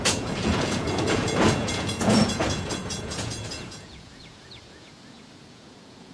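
Rattling and sharp knocks from inside an antique electric trolley car, the loudest knock about two seconds in. About three and a half seconds in it fades to near silence with a few faint high chirps.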